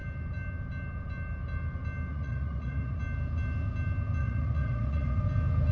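Grade-crossing warning bell ringing steadily as an approaching BNSF diesel freight train rumbles, growing louder.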